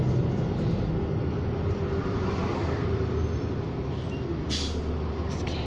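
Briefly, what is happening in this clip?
Onboard sound of a 2007 New Flyer D40LFR diesel city bus under way: a steady engine and drivetrain drone with scattered rattles.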